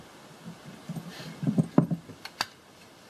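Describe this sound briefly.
Irregular light knocks, taps and metallic clicks of a 1/4-inch bolt and lock nut being fitted by hand through the hinge of a sheet-metal barrel mount and wooden stock, with the parts knocking on a wooden bench.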